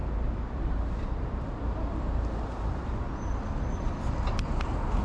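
City street ambience: steady traffic noise. A few sharp clicks near the end come from a hand handling the camera.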